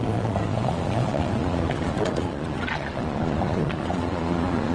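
San Francisco cable car moving along its rails: a steady rumble and rattle, with a low hum in the first second or so and a few sharp clacks between about two and four seconds in.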